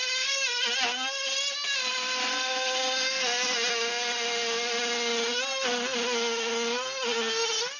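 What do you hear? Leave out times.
Irregular knocks and taps on the kitchen-cabinet carcass.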